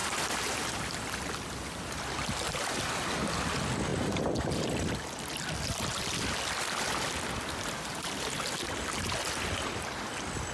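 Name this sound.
ocean water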